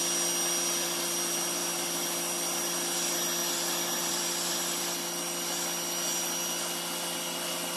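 Greenworks GPW1702 1700 PSI electric pressure washer running steadily, a constant motor hum under the hiss of its water jet blasting grime off concrete decking.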